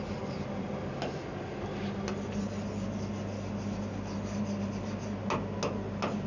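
Marker pen writing faintly on a whiteboard as words are handwritten, with a few short clicks near the end.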